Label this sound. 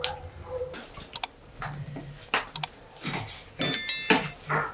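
knocks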